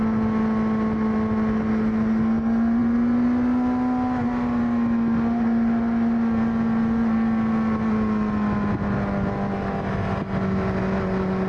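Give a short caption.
2021 Kawasaki Ninja 1000SX's inline-four engine and exhaust running at a steady cruise, the pitch rising and falling gently a few times with the throttle. Wind noise on the microphone runs underneath.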